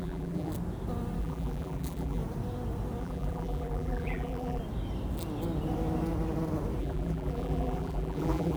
Sunday. This family grave has 8 Greek columns, not too high, around an octagonal shaped lawn of bright yellow flowers. Different bees buzz around collecting pollen in the sun, red bottomed, black and yellow stripped. The first train is one of the new S-Bahn designs, sadly not as interesting sounding as those being replaced.